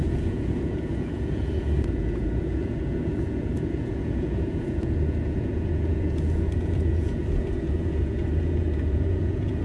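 Nissan Y62 Patrol's 5.6-litre V8 and drivetrain running at low speed as the vehicle crawls over a rocky track, heard as a steady low rumble from inside the cabin, with a few light knocks.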